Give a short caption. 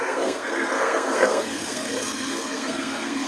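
Several Caterpillar hydraulic excavators working together, their diesel engines running under load with a steady mechanical din that swells and eases with the digging.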